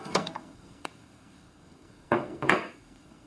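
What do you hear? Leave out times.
HP 305 ink cartridges being pulled out of and pushed into an HP DeskJet printer's carriage: several sharp plastic clicks as the cartridges are unlatched and snapped home, with bursts of plastic scraping and rattling between them.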